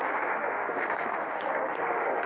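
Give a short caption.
New Year's Eve fireworks and firecrackers going off all over, a dense continuous crackle of many overlapping bangs and pops with no let-up.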